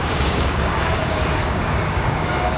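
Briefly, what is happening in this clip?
Outdoor ambience: small birds chirping over a steady low background rumble.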